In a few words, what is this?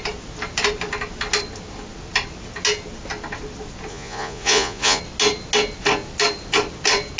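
clicking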